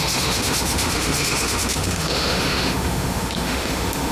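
Wooden nail file rubbing quickly back and forth over a SIM card, sanding down the glue on top of the chip: a faint run of rapid scratching strokes for about two seconds, then a softer rub and a couple of light ticks near the end.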